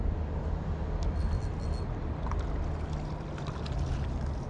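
Steady low rumble, with small splashes near the end as a hooked bream thrashes at the water's surface while being played to the bank, and a brief high tone about one and a half seconds in.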